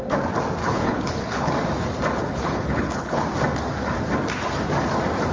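A group of people thumping and tapping with their hands on a wooden rail, a dense, steady patter of many knocks with no clear beat.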